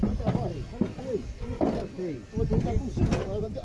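Several men's voices talking over one another, with two sharp knocks partway through.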